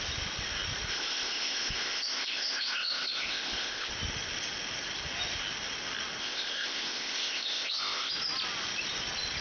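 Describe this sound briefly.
Outdoor morning ambience with birds chirping in short scattered clusters over a steady hiss, and a few brief low rumbles.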